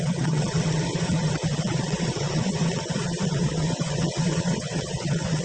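Motorcycle engine running at a steady cruise, heard as a faint, steady low hum with some wind noise.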